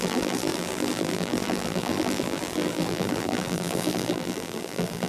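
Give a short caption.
Tobu 8000 series electric train rolling through the station trackwork, its wheels clattering over rail joints and points in a dense run of clicks.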